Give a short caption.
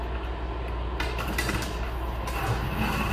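Armature wire being handled and pulled through an armature frame by gloved hands: scattered light clicks and short scrapes of wire, over a steady low hum.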